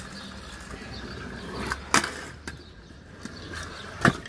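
Stunt scooter wheels rolling over rough pavement with a steady rumble. A sharp clack comes about two seconds in, and a louder clack a little after four seconds as the scooter comes down from a jump.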